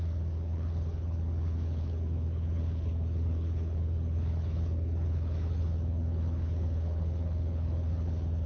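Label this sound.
motorboat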